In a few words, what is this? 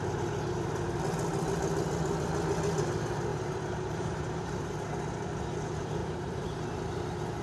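diesel locomotive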